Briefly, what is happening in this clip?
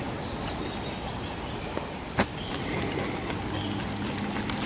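Woodland ambience: faint, scattered bird calls over a steady background.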